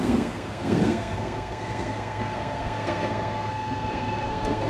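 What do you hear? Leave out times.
Meitetsu 1700 series electric train passing through the station, its wheels clattering over the rail joints.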